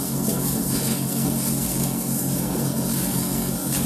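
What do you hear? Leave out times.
Hands in plastic gloves mixing and squeezing chicken pieces with onion and spices in an enamel pot.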